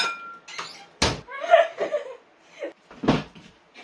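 Two sharp knocks about two seconds apart, like kitchen cupboard doors or drawers banging shut, with a brief voice between them.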